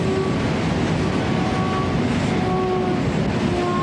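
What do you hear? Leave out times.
Steady, loud industrial noise of smelter furnaces and machinery, with short pitched tones coming and going over it.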